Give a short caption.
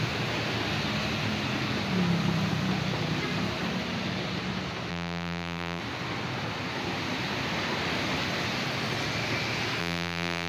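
Steady hiss of rain and of tyres on a wet road, with vehicles passing through the spray.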